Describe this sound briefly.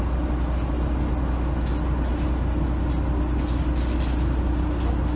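Diesel railcar's engine running steadily, heard inside the passenger cabin as an even low drone with a constant hum over it.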